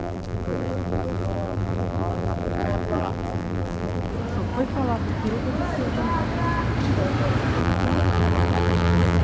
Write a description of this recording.
Panorama sonoro: trechos de vendedores informais pregoando diferentes produtos no Calçadão de Londrina. Um, em especial, estralava um cinto para chamar atenção dos pedestres. Sound panorama: excerpts from informal vendors preaching different products on the Londrina boardwalk. One, in particular, would buckle up a belt to draw the attention of pedestrians.